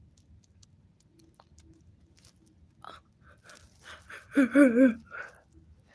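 A short warbling vocal sound, under a second long, its pitch wobbling up and down several times, with light rustling and scratching around it.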